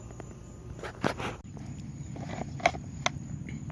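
Outdoor ambience with a steady high insect drone in the background, broken by a few soft clicks and knocks about a second in and again near the end.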